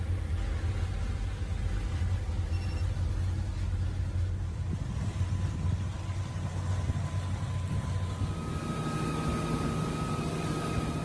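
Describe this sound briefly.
Motorboat engine running steadily under way.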